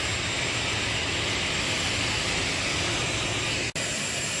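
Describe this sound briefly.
Turboprop airliner engine running on the ground: a loud, steady, even roar with a thin high whine over it.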